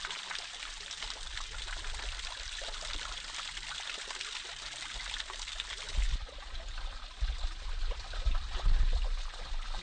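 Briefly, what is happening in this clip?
Water running and trickling steadily, its hiss stepping louder and quieter a few times, with low rumbling in stretches.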